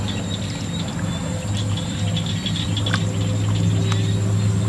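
Water trickling and splashing in a shallow muddy channel as a fish or eel moves through it, with small clicks, over a steady low hum that is the loudest sound.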